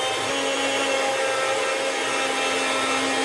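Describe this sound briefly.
Chef'sChoice 615 electric food slicer running with its circular blade spinning, a steady pitched motor hum as a block of pork is pushed through the blade.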